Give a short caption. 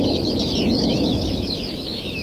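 Thunderstorm field ambience.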